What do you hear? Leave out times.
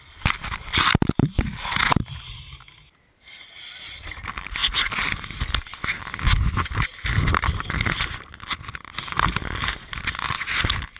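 RC4WD Trail Stomper scale RC crawler with an Axial electric motor driving over twigs, roots and dirt. Irregular bursts of scraping and knocking come from the tyres and chassis on the debris.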